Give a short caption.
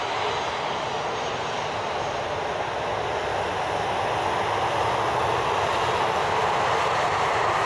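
Jet airliner passing.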